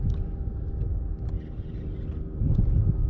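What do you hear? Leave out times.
Wind rumbling on the microphone over a steady faint hum, with a few small clicks scattered through it.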